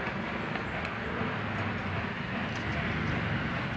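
Steady rumble of road traffic going by.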